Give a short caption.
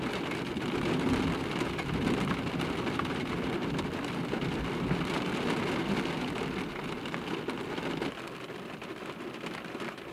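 Steady rain falling on a car.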